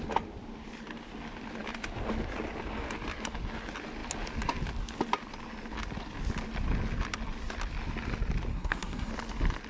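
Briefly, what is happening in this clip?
Mountain bike rolling over a dirt singletrack: tyre noise on the dirt with scattered clicks and rattles from the bike, and wind on the microphone.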